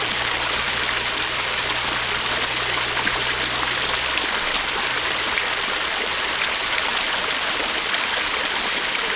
enscherange, rackesmillen, water behind dam
At the mills dam. The sound of the mill stream water floating thru and over the closed dam gates.
Enscherange, Staudamm, Wasser hinter Damm
Auf dem Staudamm. Das Geräusch des Wassers das übr und durch die geschlossenen Dammplatten fließt.
Enscherange, Rackes Millen, l’eau derrière le barrage
Le barrage du moulin. Le bruit de l’eau du ruisseau du moulin coulant à travers et par dessus les portes fermées du barrage.
Enscherange, Luxembourg, 23 September 2011, 18:23